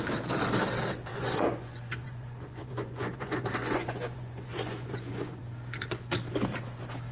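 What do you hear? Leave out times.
Carpet stair tool being struck with a hammer to drive the carpet down into the corner of the step.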